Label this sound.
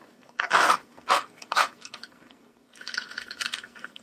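zipper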